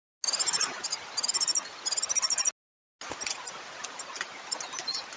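A small songbird singing a quick, high chirping phrase over and over during the first half. After a brief gap, only scattered faint clicks and a few soft chirps are left.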